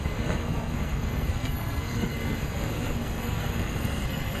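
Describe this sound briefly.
Intermodal freight train's trailer-carrying flatcars rolling past: a steady rumble of steel wheels on the rails that keeps an even level throughout.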